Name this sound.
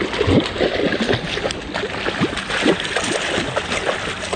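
water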